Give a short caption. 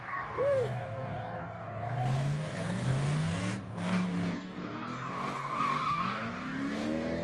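A car engine revving up and down again and again while the car spins donuts, its tyres squealing and skidding on the asphalt.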